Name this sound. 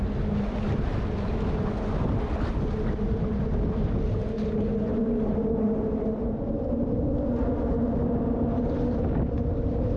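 boat motor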